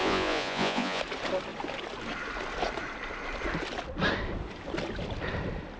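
Sea water washing and sloshing against a rock ledge, with a hooked cod splashing at the surface near the start as it is hauled up the rocks.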